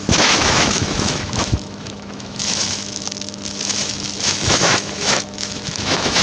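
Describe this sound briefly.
Crackling, scraping handling noise on a phone's microphone as the phone is moved and gripped.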